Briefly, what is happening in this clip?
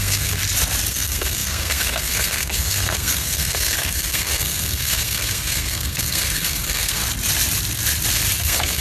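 Insect buzzing.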